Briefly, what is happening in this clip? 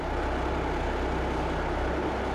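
Caterpillar diesel engine of a Peterbilt 359 truck idling steadily after being started with fresh coolant.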